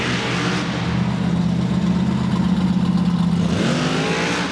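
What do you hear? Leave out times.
Mega mud truck's engine revving hard on a mud-racing run, its pitch climbing and dropping again and again, with four louder surges spread through.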